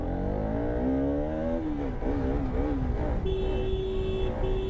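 Motorcycle engine revving as the bike pulls away, rising in pitch for about two seconds, then dropping and wavering up and down. About three and a half seconds in, a steady tone sets in, breaks off briefly, and sounds again.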